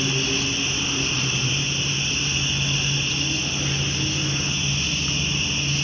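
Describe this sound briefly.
Steady outdoor ambience: a continuous high insect buzz, like a cricket chorus, over a low, steady distant motor hum.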